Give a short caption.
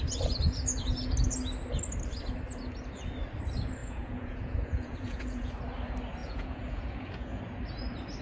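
Small songbirds chirping and singing in quick, repeated high notes over a steady low rumble.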